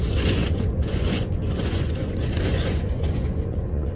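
Packaging wrap rustling and crinkling in irregular bursts as a portable DVD player screen is unwrapped and handled, over a steady low hum.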